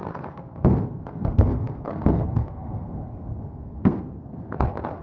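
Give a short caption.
Aerial fireworks display.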